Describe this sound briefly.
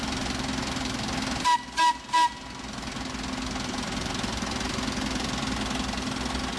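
Engine of a small Brookville industrial locomotive running steadily as it moves along narrow-gauge track.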